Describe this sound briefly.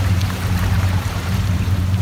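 Small waves lapping and washing over shoreline rocks, under a steady low hum.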